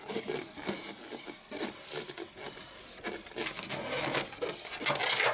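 Plastic ruler rubbing and scraping across the taut surface of an inflated latex balloon, an irregular rubbing that grows louder and brighter in the last couple of seconds.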